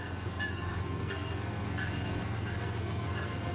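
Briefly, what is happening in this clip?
Diesel locomotives led by a Norfolk Southern unit rumble past steadily, with a bell ringing over them.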